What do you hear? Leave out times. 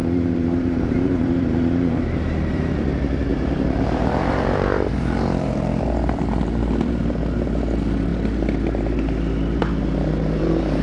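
Motorcycle engine running as the bike rides slowly along a dirt track, heard from the rider's seat, its pitch rising and falling with the throttle.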